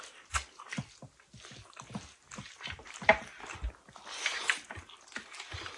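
Close-up eating sounds: chewing and wet mouth smacks, many short irregular clicks with soft low thumps, loudest about three seconds in.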